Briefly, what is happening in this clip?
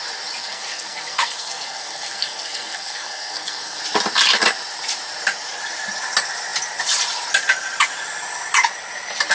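Water running steadily from a kitchen tap.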